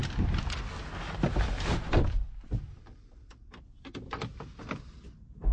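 A person climbing into an Ineos Grenadier's driver's seat: a run of clicks, knocks and rustling, with a car door shutting, loudest about one and a half seconds in. A deep low rumble comes in near the end.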